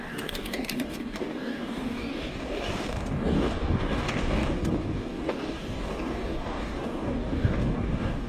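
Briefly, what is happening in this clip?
Cube Stereo Hybrid electric mountain bike being ridden along a trail: tyres rolling over dirt, wind buffeting the microphone, and frequent sharp clicks and rattles from the bike over bumps.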